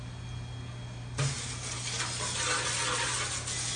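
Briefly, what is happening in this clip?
Water jetting from a hand-held hose spray nozzle into an emptied stainless-steel deep-fryer vat, blasting heavy debris from between the burner tubes toward the drain.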